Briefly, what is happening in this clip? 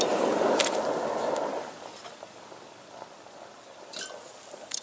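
Sea Foam motor treatment poured from its plastic bottle onto a plastic chair seat.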